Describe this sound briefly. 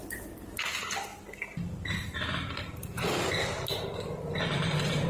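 Handling of small steel parts from a cordless drill's planetary gearbox: scattered clicks and taps as the parts are picked up and set down.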